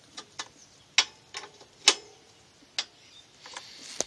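Open-end wrench clinking on a 10 mm bolt and the steel radiator support bracket as it is fitted and turned: about eight irregular metallic clicks, a couple of them ringing briefly.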